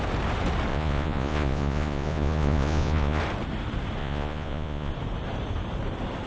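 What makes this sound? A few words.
wind noise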